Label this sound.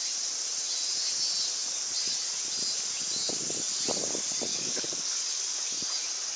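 cicada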